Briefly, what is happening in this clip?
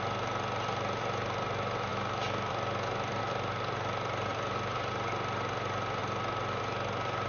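Old film projector running: a steady low mechanical hum with a fine rapid flutter, a thin constant high whine and light hiss.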